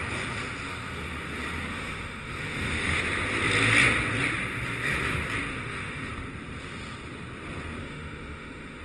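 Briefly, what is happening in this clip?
Enduro dirt bike engine heard from on board as a muffled rushing noise, swelling several times as the throttle opens and falling back in between.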